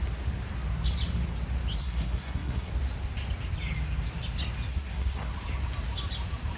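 Scattered short, faint bird chirps, some sliding up or down in pitch, over a low steady rumble.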